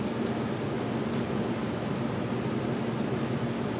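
Steady background noise: an even hiss with a faint low hum under it, and no distinct sound standing out.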